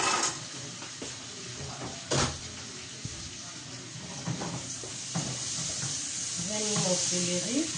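Two sharp clanks of a knife or utensil against a steel saucepan, then a steady sizzle from the pot that grows louder in the second half.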